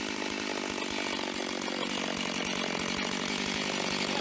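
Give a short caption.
FarmerTec G388 (Stihl MS380 clone) 72 cc two-stroke chainsaw idling.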